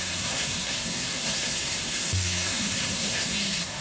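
Basa fish fillets sizzling steadily in a grill pan with olive oil and butter, with one low thump about two seconds in.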